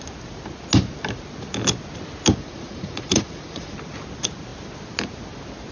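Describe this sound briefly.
Steel lock pick and tension wrench working the pins in the keyway of a brass Lockwood 120N padlock: small, irregular metallic clicks and ticks, a few sharper than the rest.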